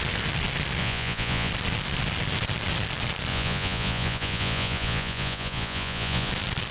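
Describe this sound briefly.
Ground fountain fireworks spraying sparks: a continuous dense hiss of burning composition.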